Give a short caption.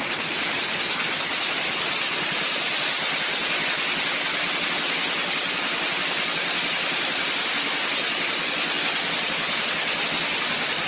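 Supercharged nitromethane Hemi V8 of an NHRA Funny Car running steadily during a pit warm-up; it is so loud that it reaches the recording as a harsh, crackling hiss.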